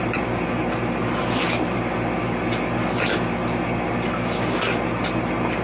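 Watermelon slice being bitten and eaten: a few short, wet crunches and sucks into the juicy flesh, roughly every second and a half, over a steady low hum.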